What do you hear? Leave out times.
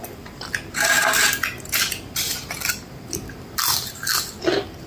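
Close-miked eating by hand: chewing and biting mouthfuls of rice, with fingers squishing and mixing rice and potato curry on a plate.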